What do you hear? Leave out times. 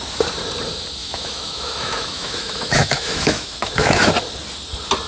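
Small metallic clicks and taps as a washer and nut are fitted by hand onto a tie rod end bolt.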